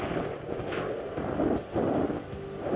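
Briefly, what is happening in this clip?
Ski-jumping skis running fast in the iced tracks of a ski jump's inrun, a steady crackling rush with wind on a helmet camera's microphone.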